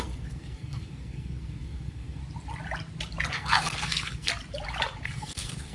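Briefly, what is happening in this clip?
Water trickling and splashing in irregular bursts, over a low steady hum.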